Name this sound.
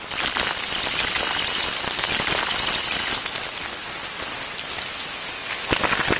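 hiss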